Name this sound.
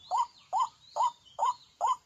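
waterhen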